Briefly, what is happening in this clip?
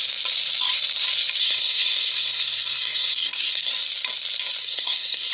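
Ginger strips hitting hot oil in a pot and frying.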